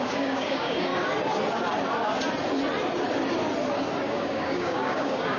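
Many people talking among themselves at once in a large hall, a steady murmur of overlapping voices with no one speaker standing out.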